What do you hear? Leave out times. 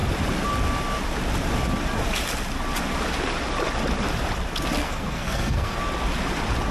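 Small lake waves lapping and splashing against a rocky shoreline, with wind buffeting the microphone.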